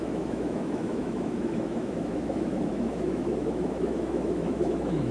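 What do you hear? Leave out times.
Steady ambient noise of aquarium air pumps and bubbling sponge filters, an even rushing hiss over a constant low hum with no distinct events.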